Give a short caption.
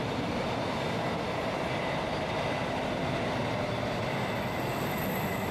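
Class 66 diesel freight locomotive approaching and passing.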